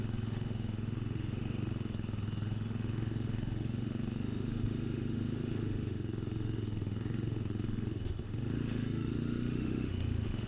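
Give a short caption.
Honda utility ATV's single-cylinder four-stroke engine running under way.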